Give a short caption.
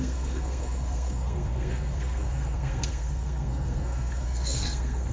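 A 2003 Chevrolet Celta heard from inside the cabin while driving on a wet road: a steady low engine and road rumble with an even hiss from the tyres.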